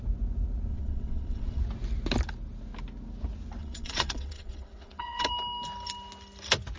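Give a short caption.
Motor vehicle driving, heard from inside the cabin: a steady low engine and road rumble.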